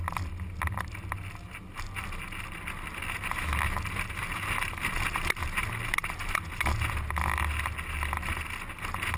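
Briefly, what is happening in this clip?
An SUV driving over desert sand, picked up by a microphone on the outside of the vehicle. A low engine drone runs under gusts of wind rushing over the microphone.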